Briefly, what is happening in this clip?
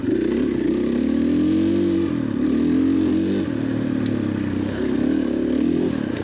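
Dirt bike engine running as it is ridden on a trail, its revs rising and falling continuously with the throttle.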